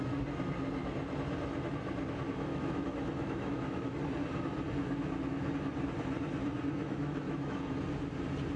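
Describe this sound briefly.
Caterpillar 330D L excavator's C9 diesel engine running steadily under work.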